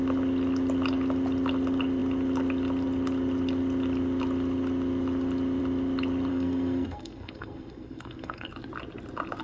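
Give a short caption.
Keurig K-Duo Plus single-serve brewer brewing a K-cup: its pump hums steadily as coffee pours into a glass mug.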